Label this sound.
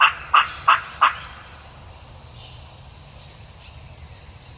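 turkey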